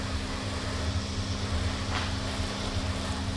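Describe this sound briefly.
A sponge scrubbing a soapy rubber drift-trike tyre: a steady wet rubbing.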